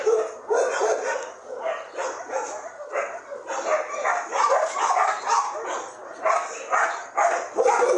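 Dogs barking and yipping in quick, irregular bursts, several calls a second, one call overlapping the next.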